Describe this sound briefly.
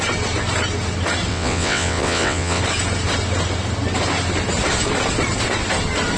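Passenger coach wheels clacking over rail joints and yard switches as the train pulls out.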